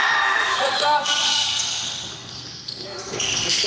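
A basketball bouncing on a gym floor during a game, with players' voices echoing around the hall.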